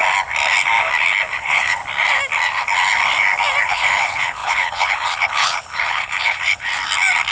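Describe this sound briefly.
A flock of greater flamingos calling.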